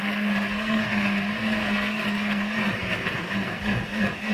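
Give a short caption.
Countertop blender motor running at full speed, puréeing chopped onion, bell pepper and red chili with olive oil.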